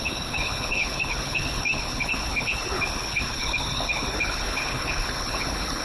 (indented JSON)
{
  "title": "Yuchi Township, Nantou County - Firefly habitat area",
  "date": "2015-04-29 19:05:00",
  "description": "Dogs barking, Frogs chirping, Firefly habitat area",
  "latitude": "23.93",
  "longitude": "120.90",
  "altitude": "756",
  "timezone": "Asia/Taipei"
}